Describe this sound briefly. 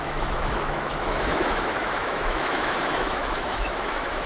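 Sea waves washing on a shore, swelling and falling back.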